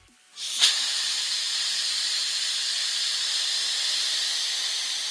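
Air rushing back into an evacuated vacuum chamber as the vacuum is released: a loud hiss that starts sharply about a second in, holds steady, and begins to fade near the end.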